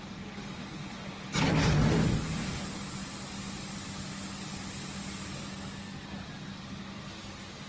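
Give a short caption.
DPF cleaning machine running with a steady hum while it cleans a Honda Civic 2.2 diesel particulate filter that is heavily loaded with ash.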